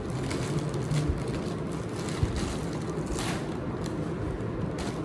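Plastic bag crinkling and rustling as it is cut open with a small blade, with scattered crackles.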